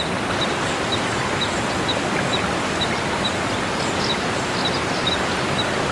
SBG, Gorg Negre, Obaga del Pujol - Al borde de la ladera
Paisaje en calma en este enclave de la Riera del Sorreigs. Aves e insectos, suaves ráfagas de viento y el rumor contínuo del torrente al fondo del barranco.
Sobremunt, Spain, 17 July 2011